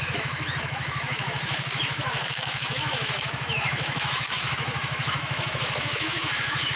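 Dry straw rustling and crackling as it is handled and lit under a clay mud stove, with a few sharp crackles, the loudest about four seconds in. Under it runs a steady, low pulsing hum.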